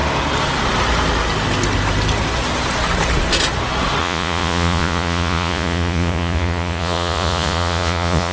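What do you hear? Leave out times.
Jeep Wrangler's 3.0 EcoDiesel engine running at low crawling speed, a steady low drone, with its tyres sloshing through muddy water running down the trail. A few short knocks come from the tyres and body over rocks and roots.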